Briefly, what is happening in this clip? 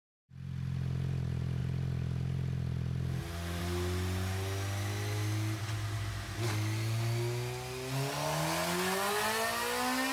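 Suzuki GSX-R600's 599 cc inline-four running on a chassis dynamometer through an M4 GP slip-on exhaust with its dB-killer baffle removed.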